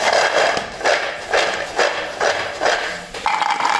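Crisp fried kulkuls rattling against a steel bowl as they are tossed, a rough shake about twice a second, with a steady hiss near the end.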